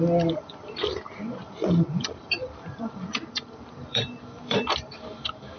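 Table eating sounds: metal spoons clinking and scraping against ceramic bowls and plates in scattered sharp ticks, the loudest two a little past four seconds in, with quiet chewing between. A brief murmured voice just after the start.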